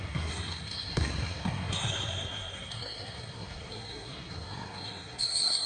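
Basketball bouncing on a hardwood gym floor, with a few sharp thuds in the first two seconds amid the general noise of play.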